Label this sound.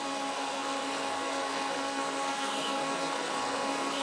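pick-and-place machine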